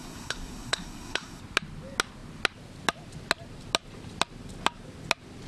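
A PVC pipe struck on its top with the back of a machete in a steady rhythm, about two ringing knocks a second, fourteen in all, driving the pipe upright into the mud of a shallow channel.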